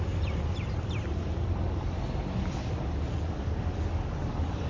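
Steady low rumble of wind buffeting the microphone outdoors, with a few faint high chirps about half a second in.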